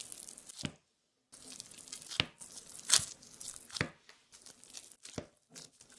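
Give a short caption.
Gloved fingers pressing a ball of crumbly cookie dough flat on a silicone baking mat: soft crackling and glove creaks with a string of sharper ticks.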